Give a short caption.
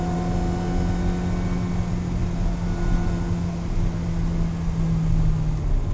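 In-cabin sound of a Lotus Elise Cup 250's supercharged 1.8-litre four-cylinder engine under way on track.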